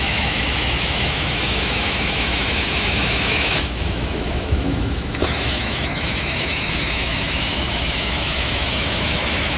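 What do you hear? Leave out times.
Carpet-cleaning extraction wand spraying hot water onto carpet and sucking it back up: a loud, steady hiss over a low rumble.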